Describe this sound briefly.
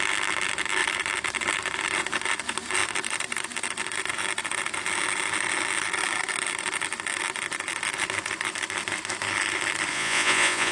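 Gasless MIG welder turned all the way up, its arc crackling steadily while welding inside a Nissan 350Z limited-slip differential to lock it solid.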